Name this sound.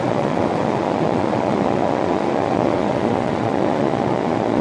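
river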